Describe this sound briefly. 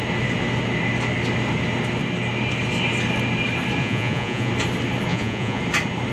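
Cabin running noise of a Taiwan High Speed Rail 700T train at speed: a steady drone with a strong low hum.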